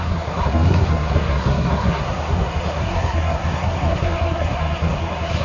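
Can-Am ATV engine running steadily at low speed with a continuous low rumble as the quad rolls slowly over a dirt road.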